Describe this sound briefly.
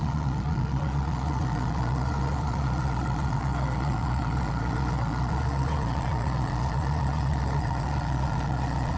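Chevrolet Corvette's LS V8 idling with a steady low rumble at the drag strip start line.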